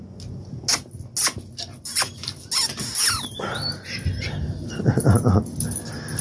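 Two young dogs, a black-and-tan Doberman-type dog and a blue pit bull, mouthing and wrestling. There is a run of sharp clicks and snaps about 0.8 to 3.5 seconds in, then a wavering whine, a brief low growl about 5.5 seconds in, and a thin high whine near the end.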